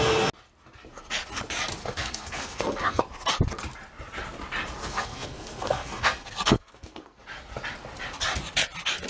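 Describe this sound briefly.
Small long-haired white dog howling.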